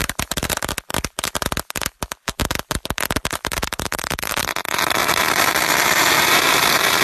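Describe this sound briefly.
A huge pile of firecracker strings, about 200,000 firecrackers, going off.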